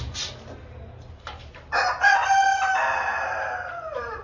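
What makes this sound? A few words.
rooster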